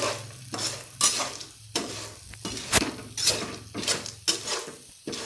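Slotted spatula stirring and scraping unpopped popcorn kernels through hot oil in a frying pan, about two strokes a second, with a light sizzle underneath. A sharp clink of the spatula against the pan about three seconds in.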